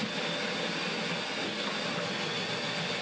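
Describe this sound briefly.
SilverCrest kitchen-machine food processor running at high speed, a loud, steady motor whine as its blade purées poached white fish with eggs and tomato coulis.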